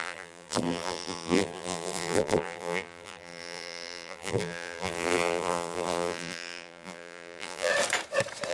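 Camera handling noise: a few sharp knocks and clicks, with rustling between, as a handheld camera is moved and set down among plastic containers.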